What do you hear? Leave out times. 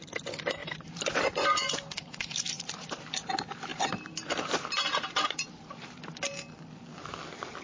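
Metal clinking and clattering as a caravan hitch lock is handled and taken off the Al-Ko hitch head.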